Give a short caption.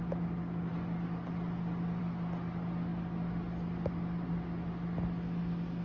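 A steady low hum over a faint even hiss.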